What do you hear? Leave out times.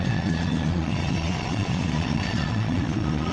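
Freight train of oil tank cars rolling past, a steady rumble of wheels on rail with clickety-clack over the joints and thin, high wheel squeals that come and go.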